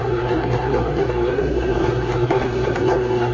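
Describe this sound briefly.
Benchtop drill press running steadily with a small end mill in the chuck, milling a slot into the seam of a plastic ABS module housing.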